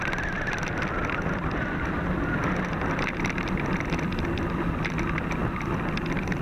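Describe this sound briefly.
Mountain bike rolling along a rough gravel and dirt singletrack: a steady rumble of tyres on the trail with constant small rattles and clicks from the bike.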